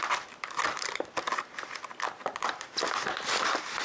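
Paper mailer envelope sealed with clear packing tape being cut open with a utility knife and handled: a dense run of irregular crinkles, crackles and small snaps of tape and paper.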